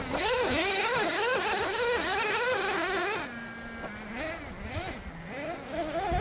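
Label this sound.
nitro RC engine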